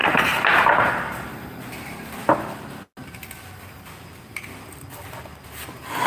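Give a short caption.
Wooden planks being handled.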